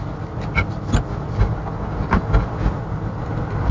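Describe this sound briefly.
Light clicks and taps of small plastic charger-case parts being handled and set down on a desk, scattered and irregular.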